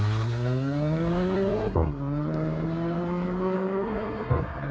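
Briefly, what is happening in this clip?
Stock exhaust of a 2022 Volkswagen GTI (MK8) and its 2.0-litre turbocharged four-cylinder at wide-open throttle in Sport mode. The engine climbs in pitch through the gears.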